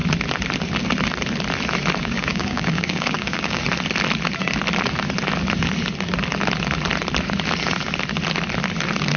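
Steady rain falling on a wet asphalt road, a dense, even patter of drops.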